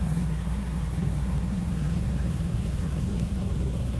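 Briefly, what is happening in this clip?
Malibu wake boat's inboard engine running steadily at towing speed, about 12 mph.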